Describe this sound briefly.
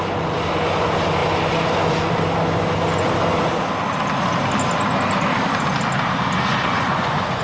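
Diesel bulldozers and articulated dump trucks running steadily while they push and haul earth.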